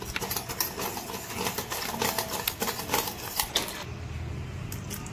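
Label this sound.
spoon and bowl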